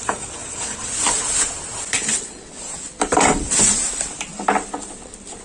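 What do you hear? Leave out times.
Close handling sounds of a small jar being wrapped in a thin plastic bag and tied with string: light crinkling and small scattered clicks.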